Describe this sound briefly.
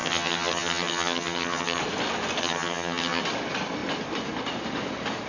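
Railroad cars rolling past close by, steel wheels clattering over the rail joints in a steady run of clicks.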